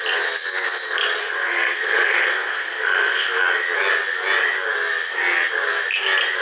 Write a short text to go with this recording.
A part of field recordings for soundscape ecology research and exhibition. Rhythms and variations of vocal intensities of species in sound. Hum in sound comes from high tension cables running near the pond. Recording format: Binaural. Recording gear: Soundman OKM II into ZOOM F4. Date: 22.04.2022. Time: Between 00 and 5 AM.